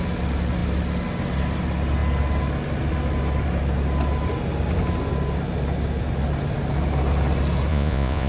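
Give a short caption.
2018 Bobcat T595 compact track loader's diesel engine running under varying load as the machine drives, turns and lifts its bucket.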